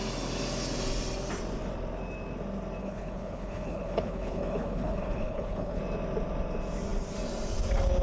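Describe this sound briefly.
Sumitomo crawler excavator working wet paddy mud with its bucket: the diesel engine runs steadily under load with a steady whine that wavers slightly in pitch.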